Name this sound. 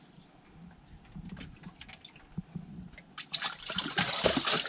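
water splashing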